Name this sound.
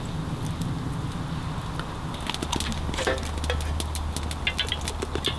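pouring liquid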